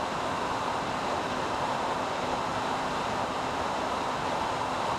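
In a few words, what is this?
RC plane motor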